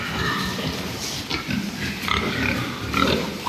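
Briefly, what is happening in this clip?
A group of domestic pigs grunting, many short calls overlapping irregularly throughout.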